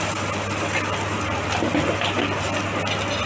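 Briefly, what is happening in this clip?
Mixed vegetables sizzling in a pan as a metal spoon stirs them, with scattered sharp clicks and scrapes of the spoon against the pan, over a steady low hum.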